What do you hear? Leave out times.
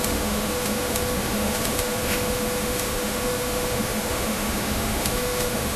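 Steady background hiss with a constant electrical hum.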